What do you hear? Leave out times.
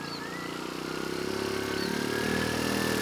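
A small underbone motorcycle engine runs steadily as the bike rides toward the listener, getting louder as it approaches.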